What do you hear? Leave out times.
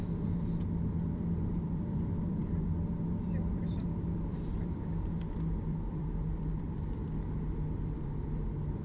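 Cabin noise of a Boeing 737-8 MAX taxiing: a steady low rumble of the idling CFM LEAP-1B engines and the airframe rolling on the taxiway.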